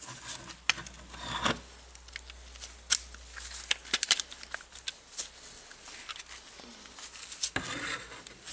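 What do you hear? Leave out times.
Handling noise from reassembling a DeWalt brushless cordless drill: irregular plastic clicks and knocks as the gearbox and chuck assembly are fitted into the housing, with rustling of gloved hands.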